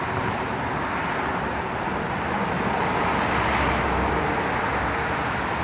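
Steady distant road-traffic noise, an even rush with no separate events.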